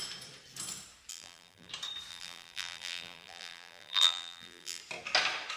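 Workshop clatter: metal tools and parts clinking and knocking now and then, two of the strikes ringing briefly. The motorcycle engine is not yet running.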